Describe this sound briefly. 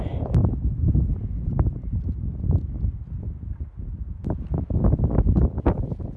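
Gusty wind buffeting the microphone in a heavy low rumble.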